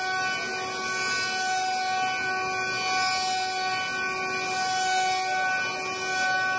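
Multi-spindle CNC wood-carving router running, its row of electric spindles whining steadily at several pitches at once over the hiss of the bits cutting wood.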